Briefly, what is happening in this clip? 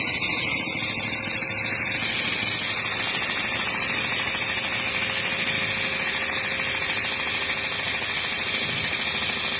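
Richpeace automatic non-stop sewing machine running continuously, its needle head stitching quilting lines through a padded furniture panel.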